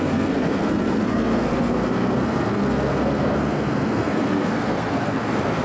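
Heavy diesel machinery running steadily with a low hum and a broad rushing noise, the sound of concrete being delivered and poured.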